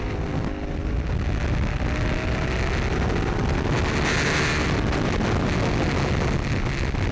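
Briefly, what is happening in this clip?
Ducati 848's 90-degree V-twin engine under racing load, its pitch climbing and falling back again and again through the gears.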